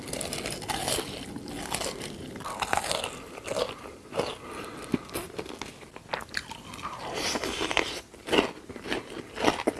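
Close-miked eating sounds: crunchy biting and wet chewing, with dense crackling clicks and louder bursts of crunching near the middle and toward the end.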